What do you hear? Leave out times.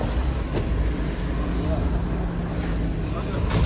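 A car engine running at idle, a steady low hum under the murmur of voices around.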